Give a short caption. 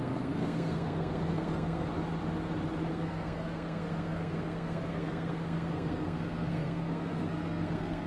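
Hino BJG-HU8JLFP city bus under way, heard from inside the cabin.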